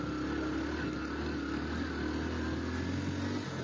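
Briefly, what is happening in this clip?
Small motorcycle engine running at a steady pace under way.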